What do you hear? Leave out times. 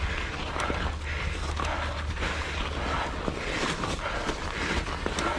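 Mountain bike being ridden over muddy, thinly snow-covered singletrack: a steady rush of tyre noise, with frequent short knocks and rattles from the bike over the rough ground.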